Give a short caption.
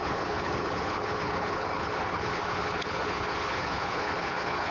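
Diesel locomotives of a rail-lifting work train running, a steady loud drone.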